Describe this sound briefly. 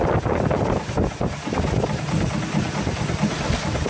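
A boat's engine running steadily, with a rapid, regular pulsing beat.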